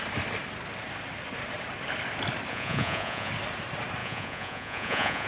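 Steady wind noise on the microphone over the even sound of a ship's engines and stirred harbour water as the ship KL Laksamana Malahayati moves astern out of its berth. A few faint short sounds come about half a second, two and a half and four and a half seconds in.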